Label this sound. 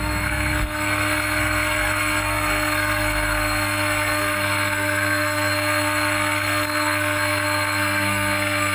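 model airplane motor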